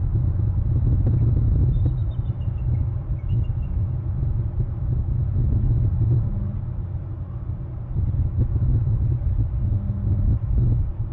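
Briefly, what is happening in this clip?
Wind buffeting an outdoor camera microphone.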